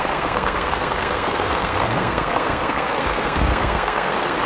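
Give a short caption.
Steady heavy rain pouring down.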